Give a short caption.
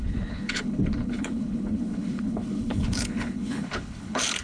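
Small metal clicks and scrapes as a bolt and nut are fitted and tightened on a steel saddlebag mounting bracket.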